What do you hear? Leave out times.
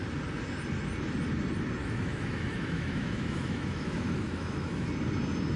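Twin turbofan jet engines of an Embraer E-Jet freighter running at low thrust as it rolls past.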